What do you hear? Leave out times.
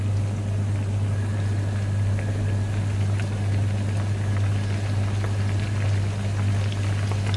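Oil and a little water bubbling and sizzling in a small frying pan of green chillies, round dried red chillies, garlic and curry leaves: a baghar (tempering) frying.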